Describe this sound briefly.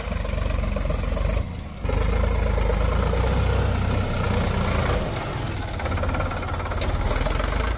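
Heavy diesel engine running steadily, with a few short knocks during it.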